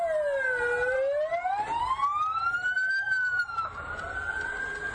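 Several emergency-vehicle sirens wailing at once, overlapping. The loudest sweeps slowly down and then climbs back up over a few seconds, while another holds a higher pitch.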